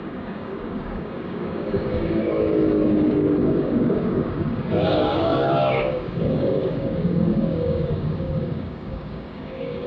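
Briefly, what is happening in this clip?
Road and engine rumble heard from inside a moving car in traffic.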